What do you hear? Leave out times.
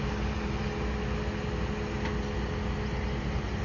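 Suzuki Jimny's 1.5-litre four-cylinder petrol engine running at a steady speed under constant throttle as the vehicle crawls over uneven dirt, the condition its brake LSD needs to brake the free-spinning wheels.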